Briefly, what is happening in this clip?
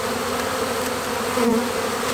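Honeybee swarm buzzing in a steady hum while it is shaken from a tree into a hive, with single bees flying close past the microphone again and again.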